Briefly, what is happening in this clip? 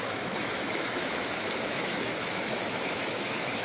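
A rocky stream's water running steadily over and between boulders, an even rushing sound that does not change.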